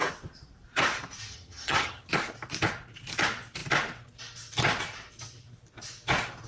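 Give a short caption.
Kitchen knife chopping small sweet peppers on a plastic cutting board: sharp knocks of the blade through the pepper onto the board, coming in quick runs with short pauses between them.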